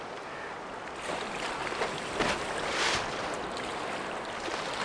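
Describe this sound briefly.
Breaking surf and water splashing around a fishing kayak as it is paddled out through the waves, with scattered splashes from paddle strokes and waves hitting the hull.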